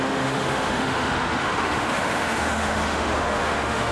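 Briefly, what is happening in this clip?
Road traffic: cars passing close by one after another, the tyre noise swelling and fading with each pass.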